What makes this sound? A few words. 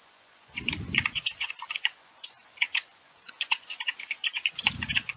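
keyboard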